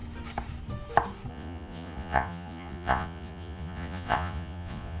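A knife dicing a Vidalia onion on a wooden cutting board: several sharp knocks of the blade striking the board, spaced about a second apart.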